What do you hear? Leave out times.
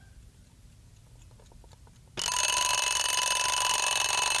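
The tail of a rooster's crow.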